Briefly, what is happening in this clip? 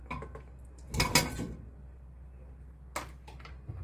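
Kitchenware clattering: a handful of separate knocks and clinks of dishes and pots being handled.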